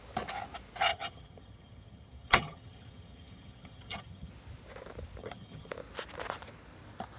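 Honda Odyssey's plastic steering column cover being worked loose and taken off: scattered plastic clicks and rubbing, with one loud knock about two and a half seconds in.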